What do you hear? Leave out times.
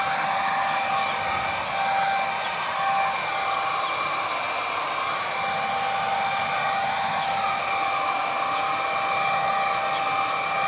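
Handheld electric HVLP paint sprayer running steadily while spraying paint: a continuous motor whine with several steady high tones over a hiss of air.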